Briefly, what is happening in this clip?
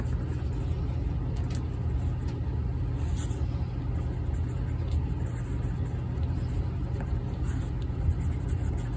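Home furnace running with a steady low rumble, under the light, intermittent scratching of a watercolour pencil colouring on paper.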